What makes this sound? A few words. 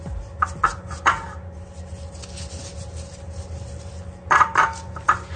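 skillet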